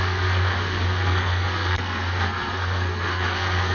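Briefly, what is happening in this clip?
Car driving at road speed, heard from inside: a steady low drone of engine and tyre noise on asphalt.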